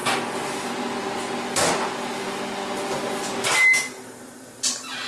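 A steady, low appliance hum with a few knocks and clicks. The loudest knock comes about four seconds in, with a brief high beep, and the hum is quieter after it.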